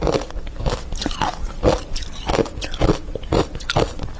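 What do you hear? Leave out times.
Matcha-powdered shaved ice being bitten and chewed.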